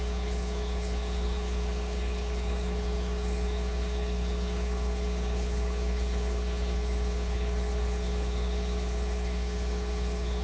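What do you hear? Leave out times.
Steady electrical hum, a low mains-type hum with a stack of overtones, over a layer of hiss.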